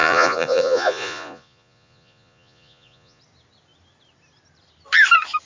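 High, childlike voices babbling and giggling for about two seconds, then a pause of near silence. Near the end comes a baby's giggle in a few short, loud bursts: the Sun Baby laughing.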